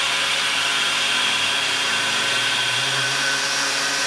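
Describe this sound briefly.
Tormach 770 CNC mill chamfering the edge of an aluminum part: the spindle runs at a steady whine over the even hiss of the cut.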